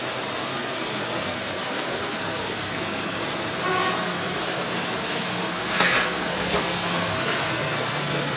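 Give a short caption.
Hardinge T42 CNC lathe running.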